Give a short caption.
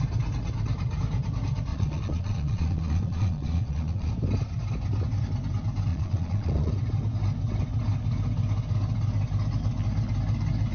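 Cammed Chevrolet Silverado's LS V8 with a Brian Tooley stage 3 camshaft idling steadily through open exhaust cutouts, with no catalytic converters, giving a loud, deep rumble.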